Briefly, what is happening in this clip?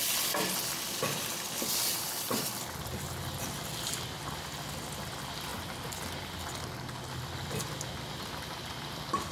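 Shrimp and its lemon-juice marinade sizzling in hot olive oil with browned onion and garlic.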